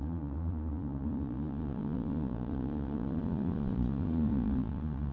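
Nissan 370Z's 3.7-litre V6 on its stock exhaust, heard from inside the cabin while driving: a low engine drone under road noise, the engine note climbing in pitch from about a second in and easing off near the end. The stock exhaust is barely heard at all.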